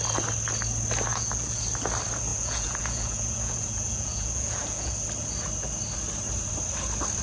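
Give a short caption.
Evening insect chorus: crickets chirping in an even rhythm over a steady high-pitched buzz, with chickens clucking softly now and then.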